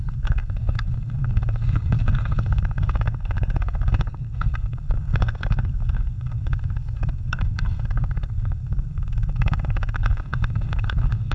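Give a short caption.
Vehicle driving on a dirt forest road, heard from inside the cabin: a steady low rumble of engine and tyres, with frequent small knocks and rattles as it rolls over the rough surface.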